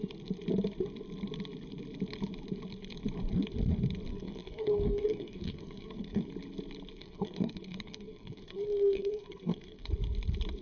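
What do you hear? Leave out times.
Muffled underwater noise picked up by a submerged camera.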